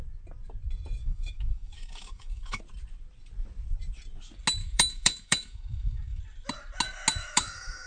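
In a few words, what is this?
hammer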